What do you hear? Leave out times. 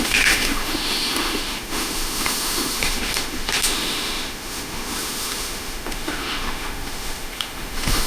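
A person chewing crunchy coconut crackers while a plastic snack packet crinkles in their hands, making a run of short, sharp crackles.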